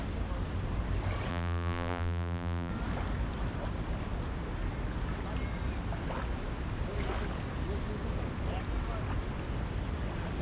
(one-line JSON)
{"title": "Slubice, Odra", "date": "2011-09-27 17:00:00", "description": "city hum near river odra, slubice, poland.", "latitude": "52.35", "longitude": "14.56", "altitude": "26", "timezone": "Europe/Warsaw"}